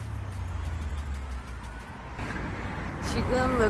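City street traffic: car engines running with a low, steady rumble that grows louder about two seconds in. A voice starts near the end.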